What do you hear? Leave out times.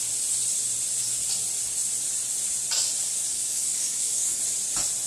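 Mushrooms sizzling steadily in a frying pan, with a few short clicks scattered through.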